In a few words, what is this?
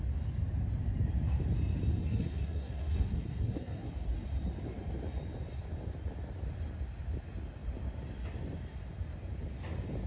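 freight train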